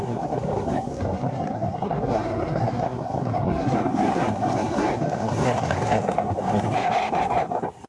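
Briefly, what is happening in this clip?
Storm wind buffeting the microphone over rough sea breaking against a seawall.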